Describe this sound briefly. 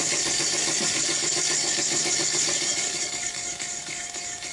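Small Bassett-Lowke twin-cylinder, Tangye-style horizontal model steam engine running on steam, with a fast, even exhaust beat and hiss.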